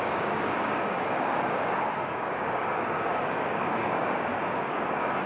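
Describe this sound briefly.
Large jet airliner taking off, its engines at takeoff thrust.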